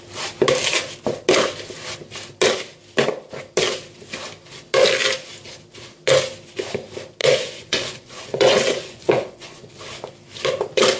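Metal spoon stirring raw chicken pieces in a dry spice mix, scraping and clinking against the bowl in irregular strokes about two a second.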